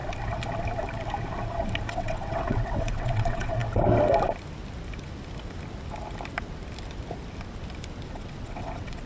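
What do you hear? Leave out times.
Muffled underwater sound heard through a submerged camera: a low, steady water hiss.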